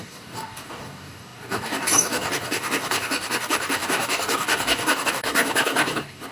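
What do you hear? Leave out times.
Wood being scraped by hand with an abrasive tool, in fast rasping strokes.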